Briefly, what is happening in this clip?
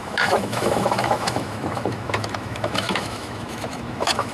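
Flat-blade screwdriver prying at a car battery's negative terminal clamp to lift it off the post: scattered sharp clicks with scraping in between.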